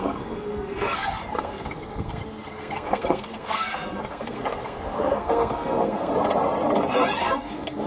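High-pressure sewer jetter running steadily, with three short hissing bursts about a second, three and a half seconds and seven seconds in.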